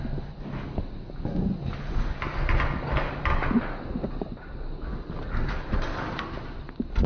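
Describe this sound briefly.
Irregular knocks, bumps and scraping of a person clambering through a cramped space over metal mesh and timber.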